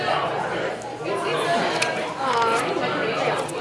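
Speech only: people talking over the chatter of a busy restaurant dining room, with a short click about two seconds in.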